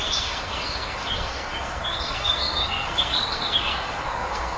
Poznan, borderline of Poznan - hidden pond
afternoon ambience at a small pond hidden in a nearby groove. hum of traffic on a north exit road out of Poznan.
Poznan, Poland, 1 May 2014